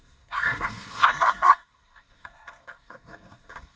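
A splash as a person jumps feet-first into a pool through a stack of inflatable inner tubes, with loud shrieks and yells over it for about a second, followed by quieter short cries and voices.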